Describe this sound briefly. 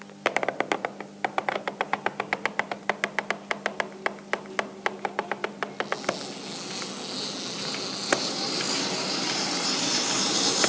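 A model goods train behind a Märklin BR 44 steam locomotive running past on the layout: the locomotive's electric motor gives a steady hum with overtones, and the wheels click over rail joints in quick clusters.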